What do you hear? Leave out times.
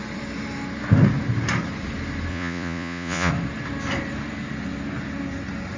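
Cat 320D excavator's diesel engine running steadily under load with a whining hydraulic pump as the machine digs and swings its bucket.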